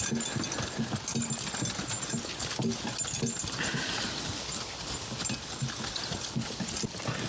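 A team of draft horses walking on wet grass while pulling a sled: irregular muffled hoof thuds, several a second, with harness rattling.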